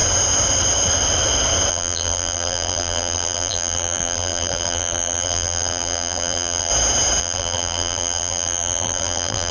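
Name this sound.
insects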